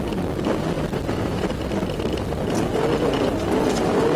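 Rally car engine and tyre noise heard from inside the cabin at speed on a snowy stage. In the last two seconds the engine note climbs steadily as the car accelerates.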